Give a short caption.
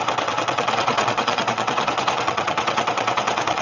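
Brother PE770 embroidery machine stitching a tack-down stitch on an applique piece.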